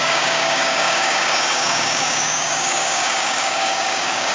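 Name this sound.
fire truck engine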